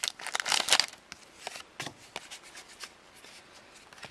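Foil booster-pack wrapper crinkling and tearing as it is opened, loudest in about the first second, then faint rustles and light taps of cards being handled.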